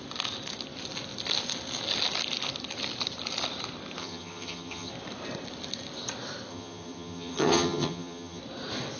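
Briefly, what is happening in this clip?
Hot water poured from a kettle over a whole chicken in a plastic basin to scald it for plucking, with the soaked feathers faintly squished and pressed by hand.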